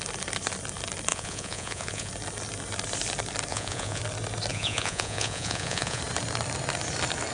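Diesel locomotives approaching at low speed. Their engines make a steady low drone that grows louder as they come closer, with faint scattered clicks over it.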